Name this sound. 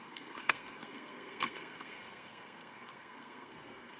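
kick scooter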